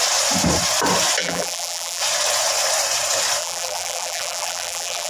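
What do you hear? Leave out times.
Sliced vegetables and chicken sizzling steadily in a wok in soy sauce and vinegar while being stirred with a wooden spatula.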